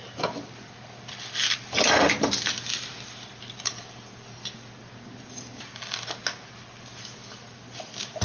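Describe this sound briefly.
Parts of a wooden calligraphy brush stand being handled and assembled on a felt mat.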